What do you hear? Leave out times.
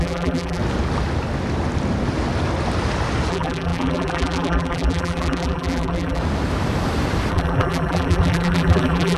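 Wind and choppy water, with the low steady drone of passing motor yachts' engines underneath.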